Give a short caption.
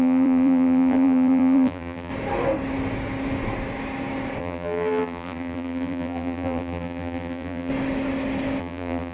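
2014 Samsung SL-40/1500 CNC turning center running under power: a steady machine hum.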